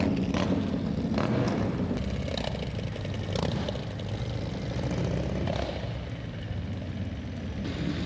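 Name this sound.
motorcycle engine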